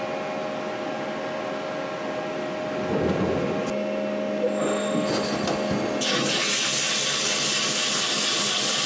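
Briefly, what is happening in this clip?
CNC lathe humming steadily.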